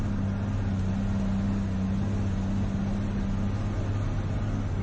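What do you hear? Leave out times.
Heavy truck's diesel engine running steadily under load, heard from inside the cab, with road noise from the tyres on a rough dirt road. The engine note shifts slightly a couple of times.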